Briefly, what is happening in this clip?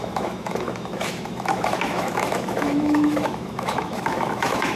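Paintbrush spreading glue over a cardboard tube.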